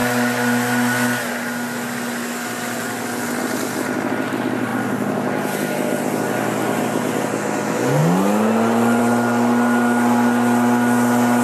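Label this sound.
leaf blower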